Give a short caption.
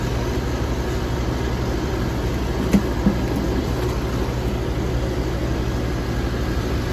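Vehicle engine idling with a steady low hum.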